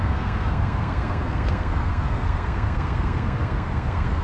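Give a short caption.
Steady outdoor noise of traffic on the adjacent freeway mixed with the rush of the rain-swollen LA River flowing high in its concrete channel, with a low, uneven rumble underneath.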